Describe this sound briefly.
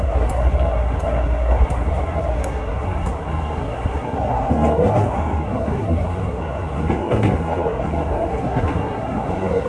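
Passenger train running along the track, heard from inside a carriage: a steady rumble of wheels on rail.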